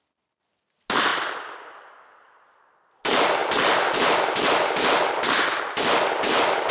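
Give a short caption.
Gunshots at an outdoor range. Ten single shots come at an uneven, unhurried pace, each with a long echoing tail.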